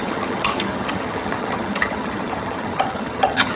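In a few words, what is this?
ratchet wrench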